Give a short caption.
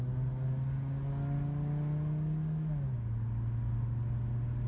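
2004 Honda Civic EX's 1.7-litre four-cylinder engine, heard from inside the cabin as the car accelerates along the road.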